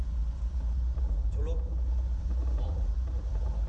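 Steady low rumble of a car driving, heard inside the cabin, from road and engine noise. A short burst of a man's voice comes about one and a half seconds in.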